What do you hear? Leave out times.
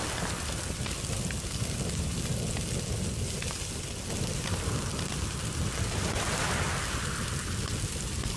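Charcoal fire in a clay-pot mini grill with food sizzling over it.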